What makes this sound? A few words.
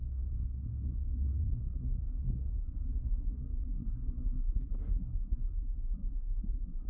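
car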